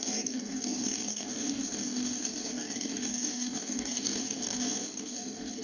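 Monster truck engine running steadily while the truck is staged at the starting line.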